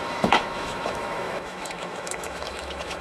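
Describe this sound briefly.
Wire potato masher working cold milk into mashed potatoes in a stainless steel pot.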